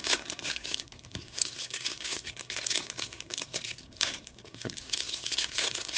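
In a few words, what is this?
card pack wrapper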